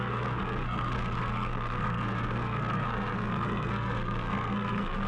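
Motorcycle engine running loudly and steadily at an even speed, with no change in revs.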